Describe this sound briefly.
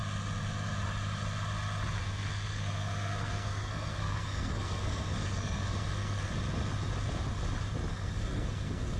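John Deere 8100 tractor's six-cylinder diesel engine running steadily under working load while pulling a wide offset disc harrow through tilled soil.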